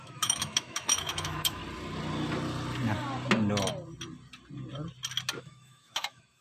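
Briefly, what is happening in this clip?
Wrench and metal tools clicking and clinking on a Toyota Kijang 5K engine as its cylinder head bolts are undone.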